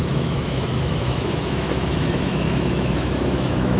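A motor vehicle's engine running steadily with road noise, heard from on board while moving.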